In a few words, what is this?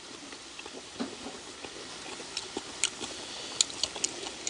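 eating utensils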